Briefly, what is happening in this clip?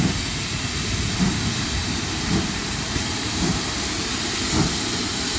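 GWR 5101 class 'Large Prairie' tank locomotive No. 4110 getting under way.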